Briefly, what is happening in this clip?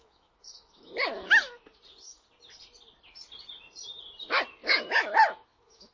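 Puppies barking at play.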